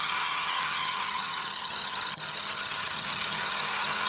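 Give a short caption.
Small cordless reciprocating saw running steadily as its blade cuts through steel angle iron: a steady motor hum under the grating rasp of the blade on metal.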